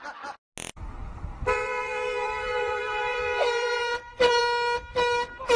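Car horn held in one long steady blast of about two seconds, then three short honks.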